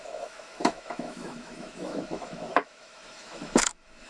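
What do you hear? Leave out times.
Objects being handled and set down on a table: scattered knocks and clatters.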